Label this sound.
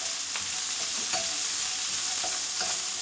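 frying food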